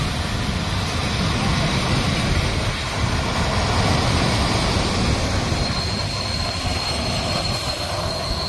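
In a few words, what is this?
train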